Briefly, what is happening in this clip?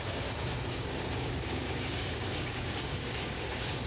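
Two New South Wales 44 class ALCO diesel-electric locomotives passing under load, their engines running with a steady low drone over the noise of wheels on the rails.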